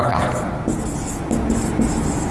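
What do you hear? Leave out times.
Marker pen writing on a whiteboard in short strokes, with a few light taps, between brief bits of a man's speech.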